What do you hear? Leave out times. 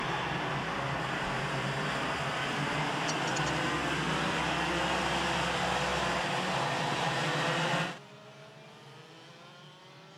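Pack of IAME X30 125cc two-stroke kart engines racing past, their pitch rising and falling as they accelerate and brake.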